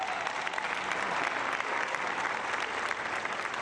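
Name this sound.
crowd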